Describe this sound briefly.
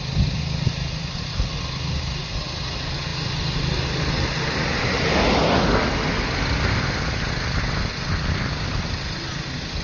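Jet engines of an Asiana Airlines airliner at low taxi power as it rolls and turns on the runway: a steady low rumble.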